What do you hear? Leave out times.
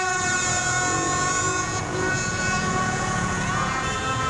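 Celebratory horn-blowing in heavy motorbike traffic: many horns blare at once in long overlapping held tones, over a steady rumble of engines and traffic.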